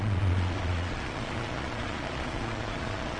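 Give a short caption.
Two SilentiumPC Stella HP ARGB 140 mm radiator fans of a Navis EVO ARGB 280 V2 liquid cooler running at their maximum speed: a steady rush of air with a faint hum.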